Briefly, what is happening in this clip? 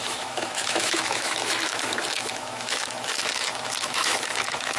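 Paper and plastic packaging crinkling and rustling as fingers handle it inside a cardboard box.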